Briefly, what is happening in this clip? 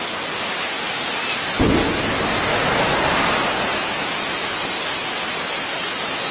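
Explosion rumble on the soundtrack of underwater nuclear blast footage.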